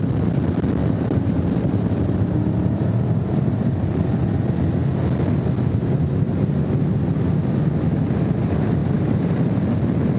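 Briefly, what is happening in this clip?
Honda VFR750's V4 engine running at road speed under a loud, steady rush of wind on the microphone.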